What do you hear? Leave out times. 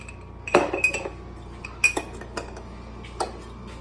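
Metal spoon clinking irregularly against the inside of a glass jar as grapes are crushed in it, some taps ringing briefly.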